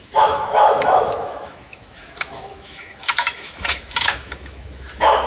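A few sharp clicks and rattles from a McCulloch SP81 chainsaw being handled before it is started, bunched together about two and a half to three and a half seconds in.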